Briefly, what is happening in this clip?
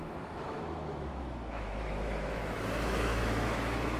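City road traffic heard from a bicycle: a motor vehicle passes close by.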